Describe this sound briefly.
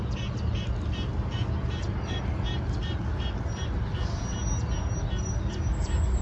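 Open-air ambience.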